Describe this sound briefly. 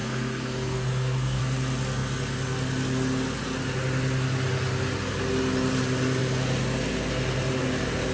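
Lawn mower engine running at a steady pitch, swelling and dipping slightly in loudness.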